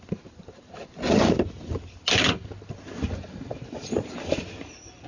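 Cardboard subscription box being opened by hand: two short tearing rips, about one and two seconds in, followed by softer rustling and light knocks of cardboard.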